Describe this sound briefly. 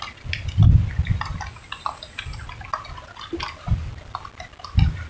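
Irregular light ticks and drips of water around a small wooden boat, with a few dull low thumps.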